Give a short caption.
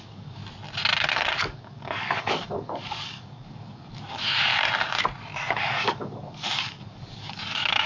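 Glossy magazine pages turned by hand, one at a time.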